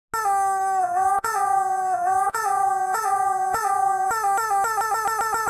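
Rubber screaming-chicken squeeze toy squawking as it is squeezed over and over: long honking squawks about a second each, each sagging in pitch at the end, then shorter and quicker squeezes speeding up into a rapid run of short squawks near the end.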